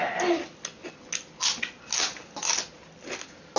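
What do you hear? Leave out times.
Close-up eating sounds.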